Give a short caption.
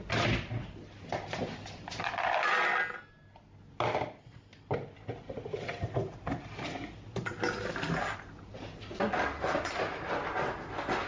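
Metal dog bowls clanking and scraping on a stone worktop as dry dog food is dished into them. The clatters and rattles come at irregular intervals.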